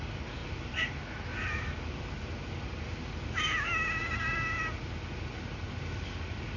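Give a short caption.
Kitten meowing.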